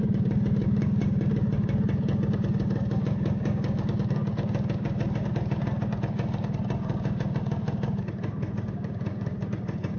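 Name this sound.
motorcycle engine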